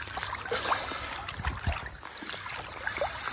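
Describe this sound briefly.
Water lapping and dripping around a kayak moving through a still marsh channel.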